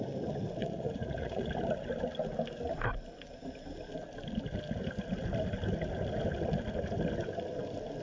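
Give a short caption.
Underwater reef ambience picked up by a camera in a waterproof housing: a churning low rumble of moving water that swells and eases.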